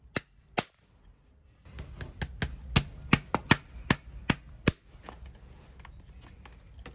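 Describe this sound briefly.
Farrier's driving hammer striking horseshoe nails into a horse's hoof.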